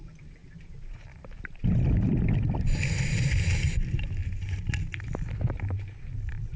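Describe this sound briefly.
Scuba diver breathing through a regulator underwater: a loud bubbling rumble of exhaled air.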